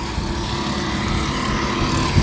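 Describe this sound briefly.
Go-kart engines revving as karts pull away from the pit area, the pitch rising and falling.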